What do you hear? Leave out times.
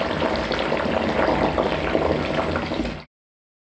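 Battered mushroom pakoras deep-frying in hot oil in a karahi, a dense, steady sizzle and crackle of bubbling oil, the oil well heated over a high flame.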